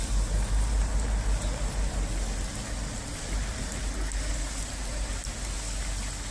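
Cubes of pork fat rendering into cracklings in a cast-iron cauldron over a wood fire: a steady bubbling sizzle with a few sharp pops about four and five and a half seconds in, all over a low rumble.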